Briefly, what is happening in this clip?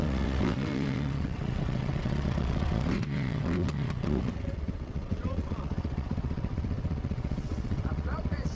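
Several dirt bike engines running at idle.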